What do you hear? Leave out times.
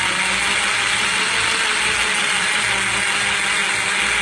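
Power drill with a cobalt bit boring through a steel brake disc, lubricated with metal-cutting paste: a steady grinding drill noise with a whine that wavers in pitch.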